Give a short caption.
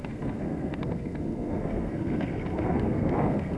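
Mountain bike riding down a rough dirt trail: a steady low rumble of tyres over the ground, with the bike rattling and many sharp clicks and knocks from bumps.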